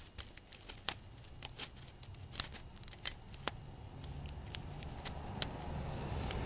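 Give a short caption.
Pliers working the nut and clamp of a broken, partly melted negative battery-cable connector loose: irregular small metallic clicks and scrapes, with a few sharper clicks among them.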